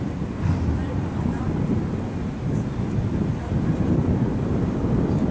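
Wind buffeting the camera microphone: a low, uneven rumble that runs through the pause in talk.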